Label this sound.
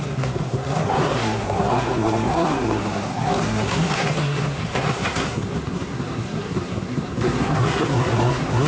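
snowmobile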